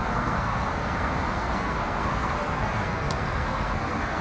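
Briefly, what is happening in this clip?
Steady hum of distant road traffic.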